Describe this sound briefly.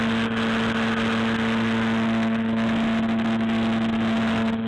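Electric motor and propeller of a ParkZone radio-controlled biplane in flight, heard close up from its landing gear with wind noise over the microphone.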